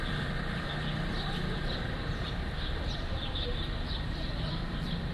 蔬菜公園, Nangan Township - Morning in the park
Morning in the park, Birds singing, Traffic Sound, Vegetables are grown throughout the park
連江縣, 福建省 (Fujian), Mainland - Taiwan Border, 15 October 2014, 06:36